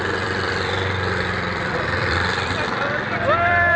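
Small car engine running steadily, with a group of voices shouting and chattering around it; from about three and a half seconds in, loud repeated shouted calls.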